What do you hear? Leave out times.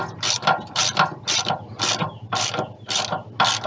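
Hand ratchet with a socket clicking in repeated back-strokes as nuts are run down.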